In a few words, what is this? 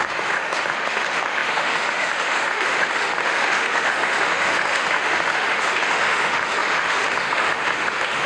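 audience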